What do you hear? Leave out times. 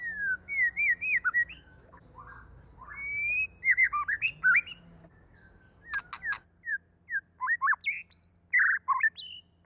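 White-rumped shama singing: bursts of quick whistled notes that sweep up and down, broken by short pauses.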